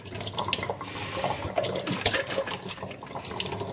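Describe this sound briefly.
Kitchen tap running while a plastic Rhino Horn neti pot is rinsed under it: water splashing, with the clicks and knocks of the pot being handled at the sink.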